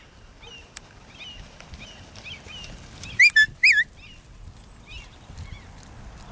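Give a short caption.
Shepherd's whistle commands to a working border collie: about ten groups of short, sharp, high whistles.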